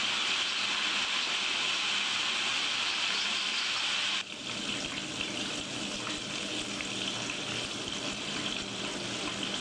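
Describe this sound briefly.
Frog legs in a corn-flour coating deep frying in a pot of hot oil, a steady sizzle and bubbling.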